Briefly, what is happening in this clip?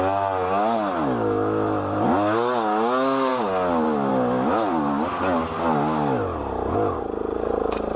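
KTM EXC two-stroke dirt bike engine, ridden on a rough trail with the throttle opened and closed over and over.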